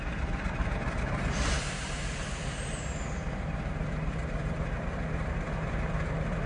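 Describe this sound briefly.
Diesel locomotive engines at a station platform.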